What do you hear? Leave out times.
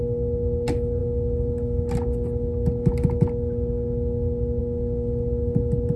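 Steady electrical hum from an energised transformer power supply, with a few faint clicks as the relays' small push buttons are pressed with a pen.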